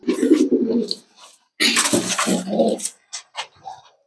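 Domestic racing pigeons cooing: two low coos, the second a little longer, each about a second, followed by a few faint clicks near the end.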